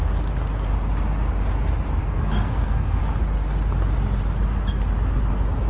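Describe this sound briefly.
Wind buffeting the microphone: a steady, fluttering low rumble, with a few faint clicks.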